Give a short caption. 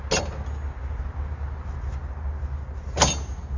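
Cant hook and elm log knocking and clanking against the steel bed and log stops of a sawmill as the log is levered over onto its side: a string of sharp irregular knocks.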